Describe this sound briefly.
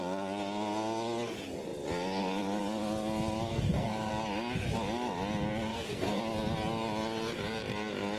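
Small two-stroke gas engine of a 1/5-scale RC monster truck, revved up and down over and over as it drives.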